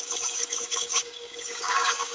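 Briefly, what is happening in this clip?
Hand-held turning tool scraping a spinning wooden spindle on a belt-driven wood lathe.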